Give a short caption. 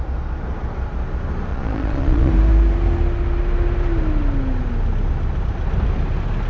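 Car driving slowly through city streets: low engine and road rumble with some wind noise.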